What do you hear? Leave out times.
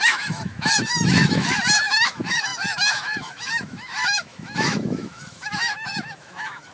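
A large flock of snow geese honking in a dense, overlapping chorus as they take flight.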